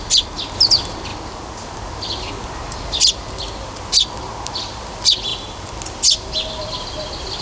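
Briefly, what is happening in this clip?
Eurasian tree sparrows chirping.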